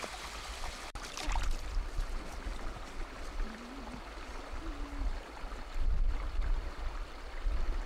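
A shallow stream running and trickling over stones, a steady wash of water noise. Bursts of low rumble come and go over it, loudest about five and a half seconds in.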